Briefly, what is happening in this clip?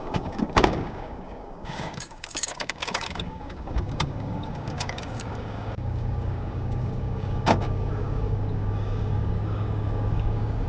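Car doors shutting and keys rattling.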